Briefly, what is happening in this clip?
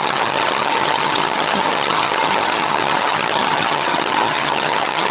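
Steady rush of flowing stream water, unchanging throughout.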